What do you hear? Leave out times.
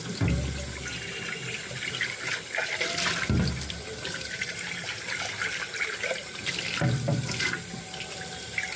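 Tap water running into and splashing in an aluminium pressure cooker pot in a stainless steel sink, with about eight sharp knocks scattered through it as the metal pot is moved about and bumps the sink.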